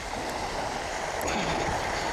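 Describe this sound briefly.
Small waves washing on a sandy beach, with wind rumbling on the microphone.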